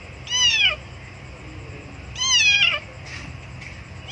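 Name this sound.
kitten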